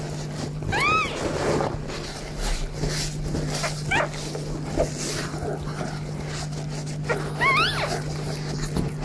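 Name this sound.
puppy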